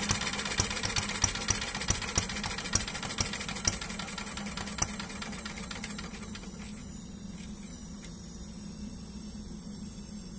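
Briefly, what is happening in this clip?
Single-cylinder spark-ignition test-bed engine running on propane.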